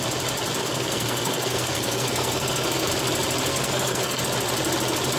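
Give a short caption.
Sewing machine stitching a seam through fabric in three runs.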